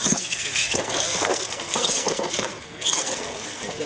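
Indistinct talking from people at the track, with a radio-controlled monster truck running on dirt underneath and a few short knocks.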